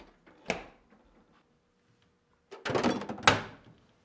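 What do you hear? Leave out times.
Kitchen handling sounds: a refrigerator door is pulled open and a plastic milk jug is lifted out.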